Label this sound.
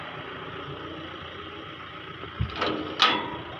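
car engine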